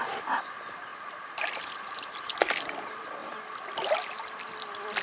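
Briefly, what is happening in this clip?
Oars of an inflatable packraft dipping into calm river water as it is rowed.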